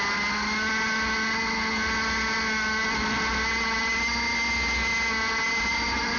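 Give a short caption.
60cc two-stroke kart engine at racing revs, heard onboard.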